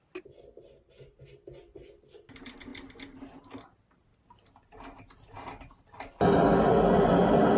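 Light metallic clicks and rattles as a brass fitting is handled and set into a lathe chuck. About six seconds in, a handheld gas torch lights with a sudden, loud, steady hiss of burning gas, heating the brass fitting for soldering.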